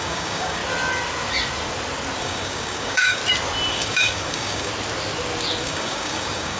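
A metal spoon clinking against a ceramic plate: a sharp ringing clink a little after two and a half seconds in, a smaller tap just after it, and another clink about a second later, over steady background noise.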